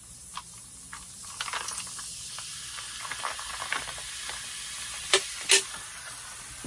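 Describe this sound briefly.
Ginger ale poured from a can into a plastic cup, with a faint fizzing hiss from the carbonation.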